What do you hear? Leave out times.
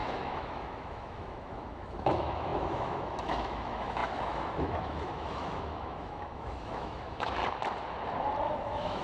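Ice hockey play: skates scraping and carving on the ice, with sticks and puck clacking now and then and a few sharp cracks among them.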